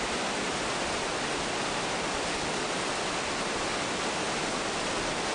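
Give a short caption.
Fast-flowing forest stream rushing over rocks: a loud, steady, unbroken rush of water.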